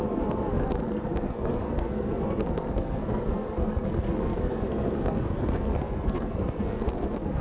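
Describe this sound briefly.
Heavy, steady wind noise buffeting the microphone of a bicycle-mounted camera at about 30 mph, over the rolling rumble of road-bike tyres on asphalt.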